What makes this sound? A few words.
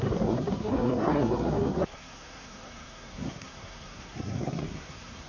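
rumble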